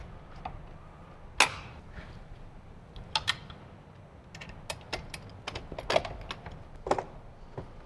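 Irregular small clicks and taps of a hand screwdriver and bolts against the metal gauge-cluster bracket as bolts are driven in by hand, with one sharper click about one and a half seconds in.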